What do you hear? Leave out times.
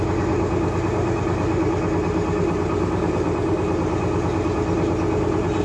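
A motorboat's engine running steadily at an even speed, with a fast, even pulse to its note.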